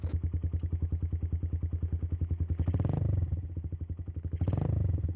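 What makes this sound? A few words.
motorcycle exhaust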